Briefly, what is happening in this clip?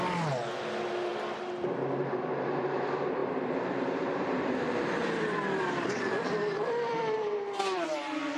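Peugeot 908 prototypes' V12 diesel engines running at racing speed. The engine note drops in pitch several times.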